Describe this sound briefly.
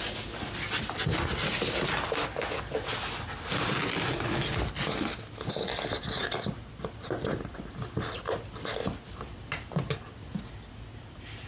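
Shiba Inu pawing and scrabbling under a low shelf after a toy: rapid scratches and scrapes of claws and paws on carpet and wood, with small knocks.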